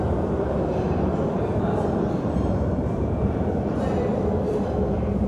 Porto, R. de Passos Manuel - Coliseu do Porto, stairway
Coliseu do Porto, stairway, 3rd etage, floor and part of the walls are covered with carpet, dampened sound of a dinner going on above